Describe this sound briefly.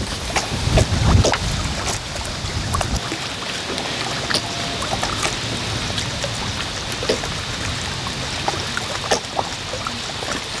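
Water lapping quietly around a small boat.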